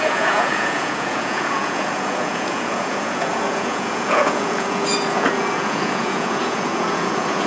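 Night street ambience: a steady wash of background noise with faint voices of people nearby and distant traffic. A few short clicks or knocks come about halfway through.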